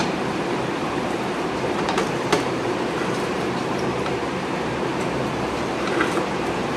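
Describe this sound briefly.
A kitchen knife clicking and scraping against an iron pan while slicing an omelette: a few short sharp clicks.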